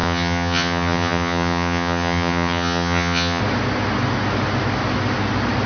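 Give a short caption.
Light clicks and taps of the organizer's metal frame tubes and plastic connectors being handled and fitted together, a few at a time with short gaps, over a steady background hum.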